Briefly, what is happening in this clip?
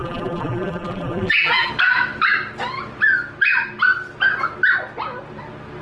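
Pomeranian puppy yapping.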